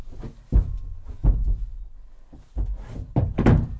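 Hooves of a Silesian Noriker draught mare thudding on a horse trailer's wooden loading ramp as she backs out: several heavy thuds, the loudest near the end.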